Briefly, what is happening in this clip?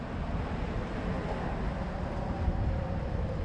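Wind buffeting the microphone of a moving bicycle.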